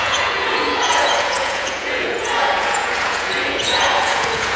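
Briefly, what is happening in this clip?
Arena sound of a basketball game: a ball dribbling on a hardwood court amid crowd voices echoing in a large hall. The sound changes abruptly a few times, at edits between clips.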